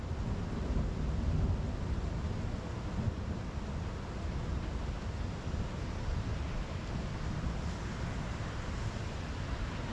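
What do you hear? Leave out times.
Heavy rain pouring steadily, a dense hiss over a low rumble of thunder.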